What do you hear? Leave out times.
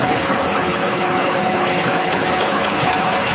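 Rotary shredder running steadily as its cutter rotor chews interior PET fibre trim scrap, with a few sharp ticks from the cutters.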